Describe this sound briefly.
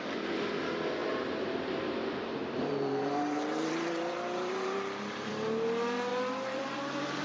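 Porsche 917 racing car's air-cooled flat-12 engine at full throttle, pulling away out of a corner. The note climbs steadily in pitch, is cut by an upshift and climbs again.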